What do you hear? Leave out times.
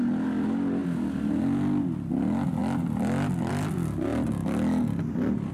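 Several ATV (quad bike) engines revving hard together, their pitches rising and falling and crossing as the quads race through deep mud and water.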